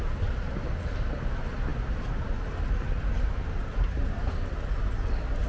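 City boulevard street ambience: steady road traffic noise with a low rumble.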